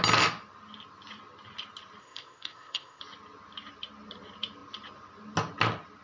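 Angle grinder's outer flange nut being turned off its threaded spindle by hand, with light metal clicks and ticks. There is a short loud clatter at the start and two sharp knocks near the end.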